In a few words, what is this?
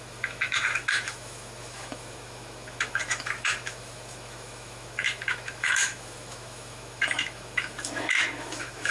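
plastic parts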